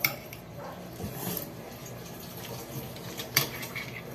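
Cutlery clinking against plates: two sharp single clicks, one just after the start and one near the end, over a quiet steady hum.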